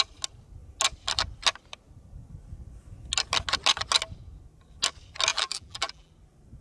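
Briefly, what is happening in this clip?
A pair of deer antlers rattled and clacked together, a hunter's rattling call imitating sparring bucks.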